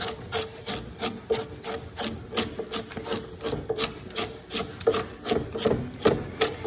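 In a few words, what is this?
drawknife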